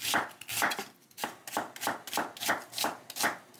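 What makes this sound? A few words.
knife chopping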